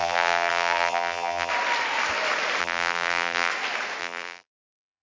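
Audience applauding, steady throughout and cutting off abruptly about four seconds in.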